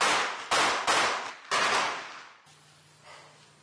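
A handgun fired four times in quick succession over the first two seconds, each shot trailing off. After the shots a faint steady hum remains.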